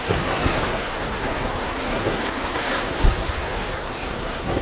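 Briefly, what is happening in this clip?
Small waves washing over a rocky shoreline, with wind buffeting the microphone in a low rumble.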